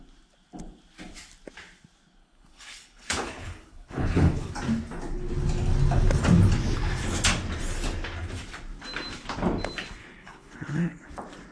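Guthrie hydraulic elevator's sliding doors opening on arrival, with footsteps stepping out of the car and two short high beeps near the end.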